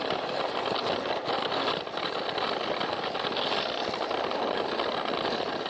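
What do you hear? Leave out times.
Plarail toy train's small battery motor and gearing running steadily, with its wheels clicking and rattling along plastic track. It is heard from a camera riding on the train.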